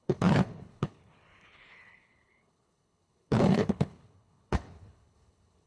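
Daytime aerial fireworks shells bursting overhead. A loud blast comes under half a second in and is followed by a sharp crack, then a faint crackling hiss. A second loud blast comes about three and a half seconds in, with another sharp crack a second later.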